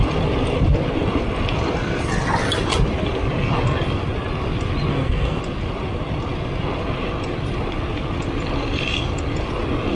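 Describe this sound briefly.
Mountain bike rolling along a grooved concrete road: a steady rumble of tyres and wind noise, with occasional light clicks and rattles from the bike.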